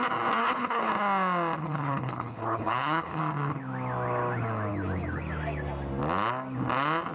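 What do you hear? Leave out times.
Toyota Corolla sedan's engine revved through its large-bore exhaust pipe.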